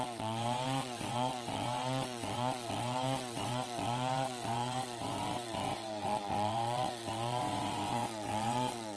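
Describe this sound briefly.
Stihl MS 070, a big single-cylinder two-stroke chainsaw, running under load while ripping a timber lengthwise into boards.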